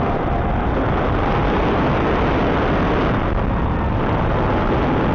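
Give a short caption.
FPV quadcopter's motors and propellers heard from its onboard GoPro: a loud, even rush of prop and wind noise with a faint motor whine that drifts slowly in pitch as the throttle changes.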